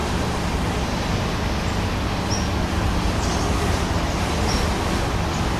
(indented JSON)
{
  "title": "leipzig lindenau, privater see zwischen friesenstraße und wasserstraße",
  "date": "2011-09-01 12:46:00",
  "description": "see auf öffentlich begehbarem privatgrundstück zwischen friesen- und wasserstraße hinter der sportanlage, direkt an der kulturwerkstatt. eicheln fallen ins wasser, schritte, vogelstimmen, sogar eine hummel kurz am mikrophon, im hintergrund eine motorsäge und autos. und zwei nieser...",
  "latitude": "51.34",
  "longitude": "12.33",
  "altitude": "106",
  "timezone": "Europe/Berlin"
}